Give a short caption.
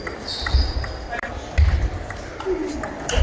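Table tennis rallies in a large, echoing sports hall: plastic balls clicking off rackets and the table in quick, irregular strokes, with play at several tables at once and a hall full of voices behind.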